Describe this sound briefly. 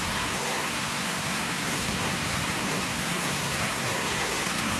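Automatic car washing machine running: a loud, steady hiss with a low, shifting motor hum underneath.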